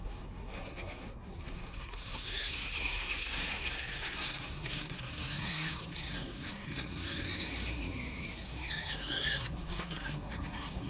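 Small electric motor and drivetrain of a 1/24-scale RC rock crawler whining at a high pitch, rising and falling with the throttle from about one and a half seconds in, over a low steady rumble.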